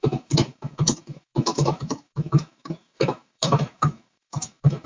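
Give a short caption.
Typing on a computer keyboard.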